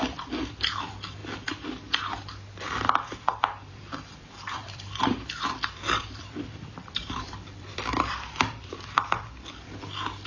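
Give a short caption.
Hard frozen ice being bitten and chewed close to the microphone: a steady run of sharp crunches and crackles as the ice breaks between the teeth.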